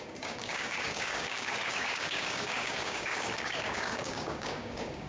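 Audience applauding: many people clapping in a dense patter, easing slightly near the end.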